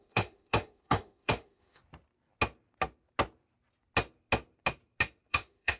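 A tape-wrapped 2x4 used as a hammer knocking a wooden wedge into the crack between two stuck-together 2x2x1 inch N40 neodymium magnets to split them apart. Quick wood-on-wood knocks, about three a second, in three runs with two short pauses.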